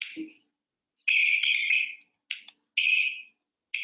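A handful of sharp clicks, several followed by a short scratchy rustle, coming at irregular moments with silence between.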